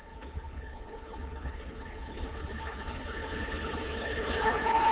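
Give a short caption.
Passenger train running past on the line, a loud steady rumble of wheels and engine.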